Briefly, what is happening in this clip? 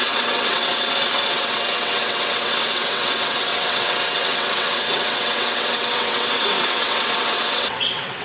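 Electric kitchen blender blending chopped vegetables.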